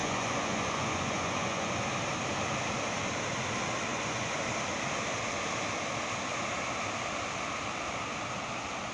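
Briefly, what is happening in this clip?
Surf breaking and washing over shoreline rocks at a river mouth.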